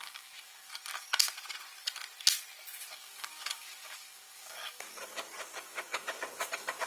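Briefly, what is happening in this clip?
Small steel parts clinking and rattling as they are handled and fitted together: a steel roller sleeve, washers and a nut on a threaded bolt through square steel tubing.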